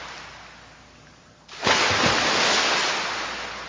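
Ocean surf: a wave washes out and fades, then a second wave breaks just before two seconds in and slowly fades away.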